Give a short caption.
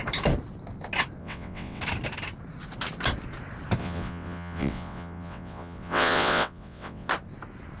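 Steel rack brackets clanking, rattling and scraping in irregular knocks as they are handled and fitted onto a wooden post.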